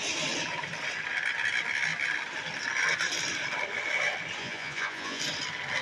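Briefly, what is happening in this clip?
Battery-powered toy train running on plastic track: a steady gear whir with the clatter of the plastic trucks it pulls, and small clicks.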